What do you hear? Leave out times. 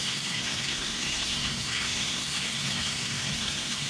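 Flour-and-egg-coated chicken pieces frying in oil in a deep stainless-steel pan: a steady sizzle with a few small pops.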